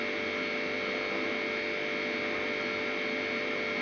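Steady faint electrical hum with a thin, even high whine, unchanging throughout; no knocks or other events.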